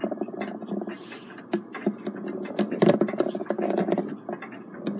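Gear train of an Edison Home Model D phonograph spring motor, with its solder-repaired pinion, spun by hand: a fast whirring patter of gear teeth clicking, swelling and easing as it is spun. The gears mesh smoothly with no binding.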